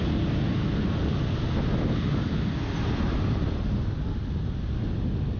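Passenger train passing directly beneath an overpass: a steady, loud rumble and rush from the cars and wheels, with wind buffeting the microphone.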